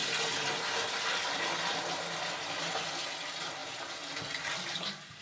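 Ford 2712E industrial diesel running with a loud rushing noise over its steady beat, starting abruptly and dropping away about four and a half seconds in.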